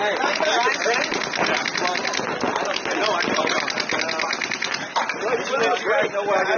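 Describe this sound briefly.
Rapid paintball marker fire from many guns across the field, sharp pops coming in fast continuous strings, with voices calling out over it.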